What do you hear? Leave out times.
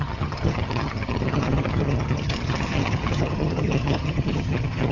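Wind buffeting the microphone over tyres crunching on loose rock and gravel and the rattle of a Giant Stance 29 2 mountain bike riding down a rocky trail.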